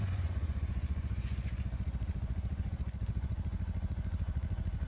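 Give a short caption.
Honda CB500X's 471cc parallel-twin engine idling in neutral, heard through its exhaust, with short throttle blips that rise and fall in pitch.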